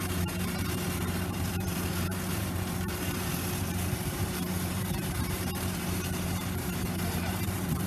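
Lincoln Electric Frontier 400X Pipe engine-driven welder running steadily under welding load, with the fine crackle of a stick-welding arc laying a root pass on steel pipe.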